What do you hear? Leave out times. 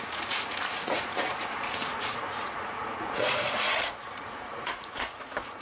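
Baking paper crinkling and rustling as it is peeled off a baked cheesecake by hand.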